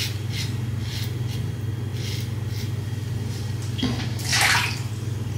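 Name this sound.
safety razor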